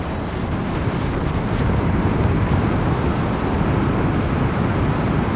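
Wind buffeting the microphone and tyre and road noise from a LiveWire S2 Del Mar electric motorcycle cruising at about 65 mph, a steady rush with no engine note, growing a little louder over the first couple of seconds.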